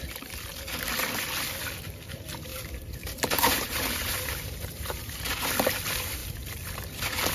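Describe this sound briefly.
Hands squeezing and crumbling a wet sand-cement block over a bowl of water: gritty crunching, with wet crumbs and water trickling and splashing into the bowl.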